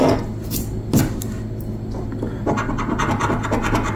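A coin scratching the scratch-off coating from a lottery ticket in a run of short strokes, the sharpest about a second in.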